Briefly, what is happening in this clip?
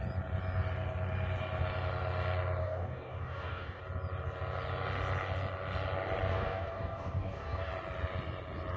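Paramotor's engine and propeller droning in flight overhead.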